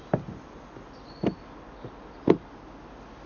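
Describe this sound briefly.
Footsteps on a hard floor.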